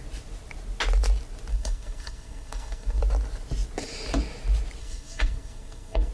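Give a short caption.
Baseball cards being flipped and slid off a stack by hand, with irregular soft flicks and clicks of card on card and a few sharper snaps in the later part.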